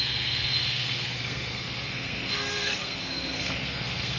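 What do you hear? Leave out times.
A few light clicks.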